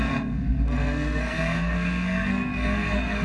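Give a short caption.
Mazda Spec Miata's inline-four race engine heard from inside the cabin, driven hard on a wet track. It revs up and falls back, and its pitch drops sharply several times.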